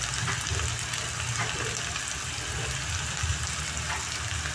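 Fish pieces and crumbled tempe frying in oil in a wok: a soft, steady sizzle with scattered small crackles and one sharper pop about two seconds in.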